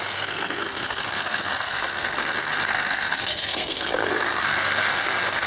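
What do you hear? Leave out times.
Hobby servo motors of a pan-and-tilt tracker mount whirring through their gears as they drive the mount.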